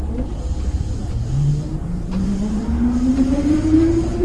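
Hankyu electric train pulling away and accelerating: the traction motor whine climbs steadily in pitch from about a second in, over a low running rumble.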